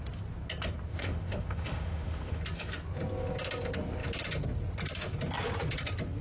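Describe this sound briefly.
Torque wrench being swung back and forth as a ratchet on a suspension nut, its ratchet head giving runs of sharp clicks.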